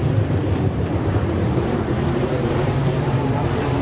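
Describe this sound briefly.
A pack of dirt-track race cars running hard around the oval together, several engines at once with pitches wavering up and down as the cars pass through the turns.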